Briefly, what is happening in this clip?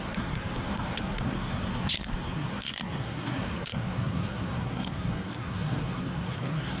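Knife whittling a split elderberry stem: a run of small clicks with several sharper shaving scrapes as the pithy core is cut out.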